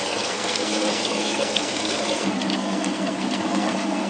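Live-well aerator pump running, pouring and splashing water drawn from a bucket into the live well as it fills, with a steady low hum that grows stronger about two and a half seconds in.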